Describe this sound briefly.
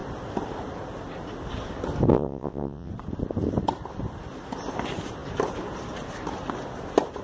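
Tennis ball struck by rackets in a doubles rally.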